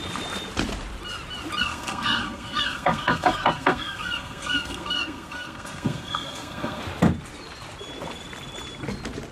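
A fist knocking five times in quick succession on a sailboat's fiberglass cockpit side, a knock as at a door, with birds chirping repeatedly around it. A single sharp thump follows a few seconds later.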